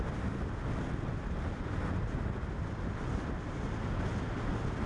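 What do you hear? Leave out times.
Steady wind rush buffeting the microphone of a camera mounted on a 2005 Honda VFR 800 motorcycle cruising at road speed, with the bike's running noise blended beneath it.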